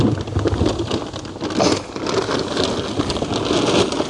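Paper sack crinkling and rustling as dry conductive cement powder is tipped out of it into a hole, with irregular crackles throughout.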